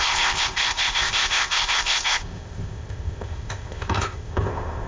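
Quick rhythmic rasping strokes of kitchen food preparation, about six a second, that stop about two and a half seconds in. A single sharp click follows about four seconds in.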